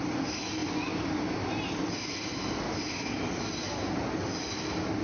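Inside the car of an MTR M-Train (Metro-Cammell electric multiple unit) running at speed through a tunnel: a steady loud rumble and roar of wheels on rail, with a high-pitched squeal that comes and goes several times.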